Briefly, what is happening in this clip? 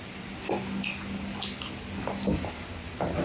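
A young child biting and chewing pieces of melon.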